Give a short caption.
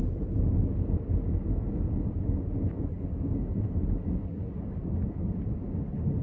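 Car cabin noise while driving.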